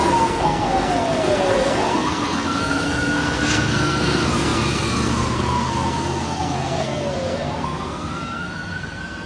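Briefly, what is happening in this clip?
Fire apparatus sirens wailing as a ladder truck and engine pass.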